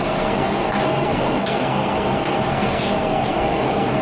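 Steady hum of a fan or appliance motor, with a few faint light clicks about a half to three and a half seconds in.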